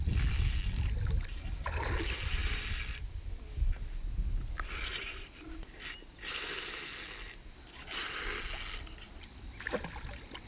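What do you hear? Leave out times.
Spinning reel cranked in short spurts while a hooked carp is played in.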